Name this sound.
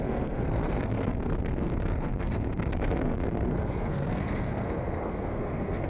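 wind noise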